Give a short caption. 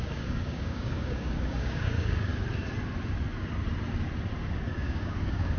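Street traffic ambience: motorbike and auto-rickshaw tuk-tuk engines running as a steady low rumble, with people talking.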